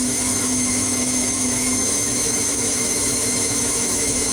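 Electric tilt-head stand mixer running steadily at speed, its motor whirring with a faint high whine as the beater whips cream cheese frosting with icing sugar. A low hum in the sound drops away about halfway through.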